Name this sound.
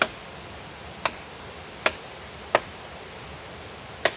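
chopping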